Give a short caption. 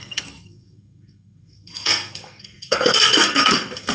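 Aluminium pressure cooker's lid being fitted and locked on, metal on metal.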